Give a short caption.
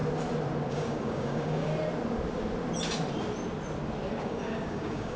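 Indoor go-kart motor running steadily with a wavering low hum and track noise.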